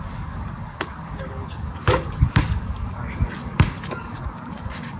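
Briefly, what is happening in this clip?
Basketball bouncing on a concrete driveway.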